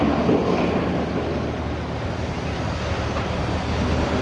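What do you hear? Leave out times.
Liebherr 954 scrap handler working a scrap pile.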